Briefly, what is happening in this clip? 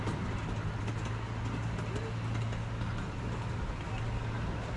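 Miniature park train running steadily along its track: a continuous rumble from the wheels and rail with a constant low drone.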